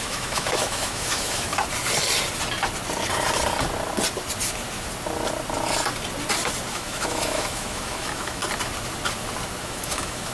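Stiff cardstock being handled: rustling, scraping and light taps as scored black cardstock panels are folded up and pressed against a box base.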